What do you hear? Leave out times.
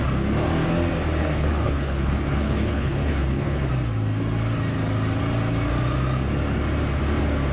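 CFMOTO side-by-side engine and drivetrain running under throttle, heard from inside the open cab while driving a rough trail, the pitch rising and falling with speed.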